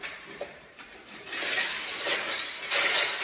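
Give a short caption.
Steel flatbed tie-down chain being gathered from a pile and lifted, its links rattling and clinking against each other.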